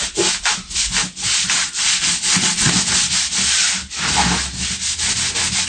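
Cloth rubbing hard over the satin-finished top of a Taylor GS Mini Koa acoustic guitar in quick back-and-forth strokes, several a second, scrubbing built-up grime and sweat off the finish with satin guitar cleaner.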